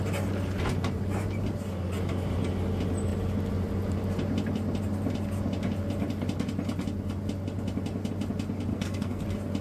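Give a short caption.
A machine's engine running steadily at an unchanging speed, with scattered short clicks and rattles over it.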